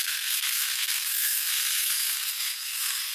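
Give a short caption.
Nylon tent fabric rustling and crinkling as a person pushes through the tent door and climbs out, with many small crackles over a steady high hiss.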